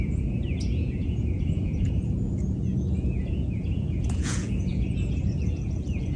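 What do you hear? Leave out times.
Birds chirping repeatedly over a steady low background rumble.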